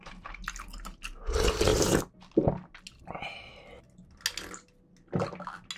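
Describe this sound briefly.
Close-miked wet chewing and crunching of spicy seafood stew, with many small irregular mouth clicks.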